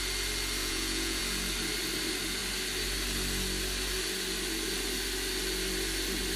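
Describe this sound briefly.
Black & Decker electric jigsaw running steadily as it saws through a board along a straight-edge guide jig.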